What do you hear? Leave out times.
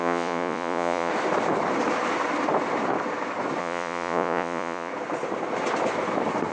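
Janta Express passenger coach running at speed, heard from its open doorway: a continuous rumble and rattle of wheels on the track.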